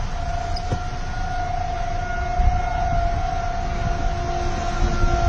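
Outdoor tornado warning siren sounding one steady held tone, with wind rumbling on the microphone underneath.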